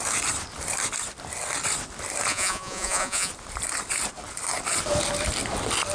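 Chinese cleaver slicing a grass carp fillet into thin slanted slices on a wooden chopping board: a quick, irregular series of short scraping strokes as the blade cuts through the flesh and meets the board.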